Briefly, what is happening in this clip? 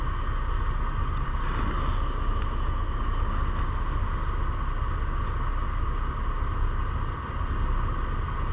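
Truck cab noise: a steady low rumble with a constant mid-pitched hum.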